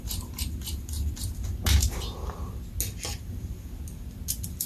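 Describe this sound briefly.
Hand screwdriver turning the screws of a projector's aluminium heatsink back in: a run of small metal clicks and ticks.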